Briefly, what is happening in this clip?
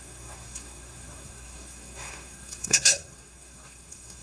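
Metal spoon scraping and clinking against a ceramic plate while the last rice cakes and sauce are scooped up, in many short, irregular scrapes and taps with a brief ring.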